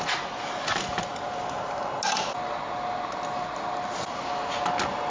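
Scattered knocks and clicks of objects being handled and set down, the loudest about two seconds in, over a steady faint tone.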